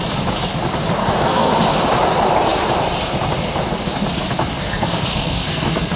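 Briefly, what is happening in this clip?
Freight train of container flat wagons, many of them empty, passing through at speed, the wheels clattering over the track.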